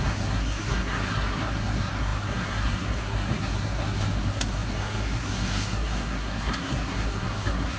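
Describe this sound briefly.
Hitachi crawler excavator's diesel engine running steadily as the machine digs and shifts soil, with a few sharp knocks scattered through.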